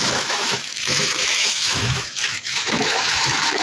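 Plastic wrapping crinkling and paper rustling as a pack of A4 paper is unwrapped and handled. There are uneven crackles throughout, with no clear strokes.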